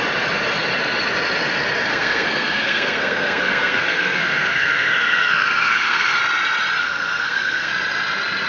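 Radio-controlled model heavy-haulage truck driving past close by, giving a steady high mechanical whine that sags slightly lower in pitch partway through.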